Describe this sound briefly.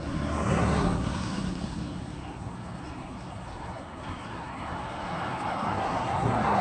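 A low engine hum, steady through most of the first two-thirds, under a broad rushing noise that swells and fades several times.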